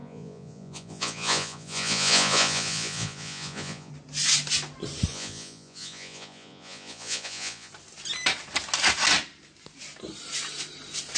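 Rustling and scraping of cloth and bedding being handled around a kittens' nest, in several noisy bursts, loudest about nine seconds in.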